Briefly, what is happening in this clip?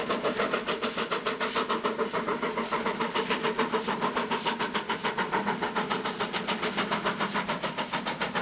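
Steam locomotive whistle giving two long blasts, the first the longer and louder, over the rapid exhaust beat of the double-headed GWR steam locomotives 6024 and 5029 working hard up a steep bank. The exhaust beat carries on steadily after the whistle stops.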